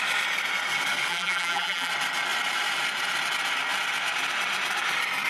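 Sony ICF-6800 shortwave receiver's loudspeaker giving steady circuit hiss on shortwave with no station tuned: the set's own receiver noise with the preselector front end not connected, the sign that the repaired stages are alive and passing signal.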